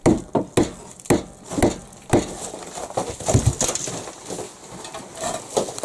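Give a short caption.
Hammer blows driving a wooden handle into the head of a small mason's pick.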